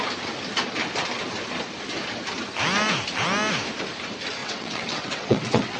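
Light, scattered clicking and rattling from a wire-mesh cage trap holding a rat. About three seconds in come two short pitched calls, each rising then falling, and two sharp knocks follow near the end.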